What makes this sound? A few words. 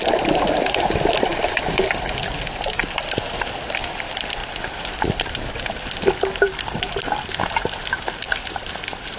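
water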